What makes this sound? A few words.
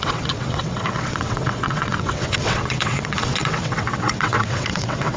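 handling noise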